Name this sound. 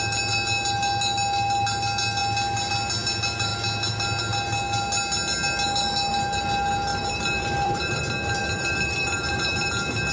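diesel locomotive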